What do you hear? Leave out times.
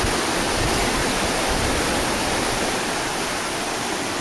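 Ocean surf breaking on a beach: a steady wash of waves that swells and ebbs slowly.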